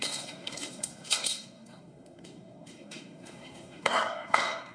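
Kitchen handling sounds: light clicks and rustles as a plastic bowl and food are handled over a cutting board, followed by two short, louder sounds about four seconds in.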